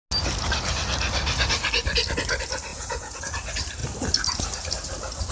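Nova Scotia Duck Tolling Retriever panting steadily.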